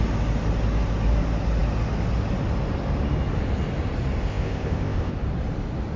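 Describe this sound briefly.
City street ambience.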